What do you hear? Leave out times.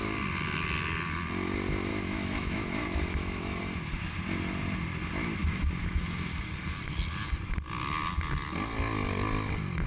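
Dirt bike engine heard from the rider's helmet, revving up and dropping back again and again as the rider accelerates and shifts around the track.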